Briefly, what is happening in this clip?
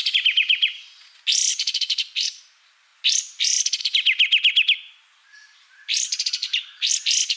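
Kapas tembak songbird singing.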